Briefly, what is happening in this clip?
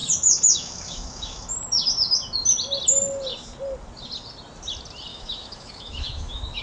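Several songbirds singing faintly, with high, fast trills and chirps, and a lower short call repeated now and then.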